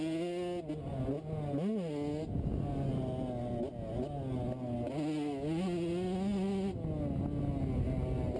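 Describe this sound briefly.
Yamaha 125cc two-stroke motocross bike engine revving hard, its pitch climbing and dropping again and again as the rider works the throttle and gears, with wind buffeting the helmet camera's microphone.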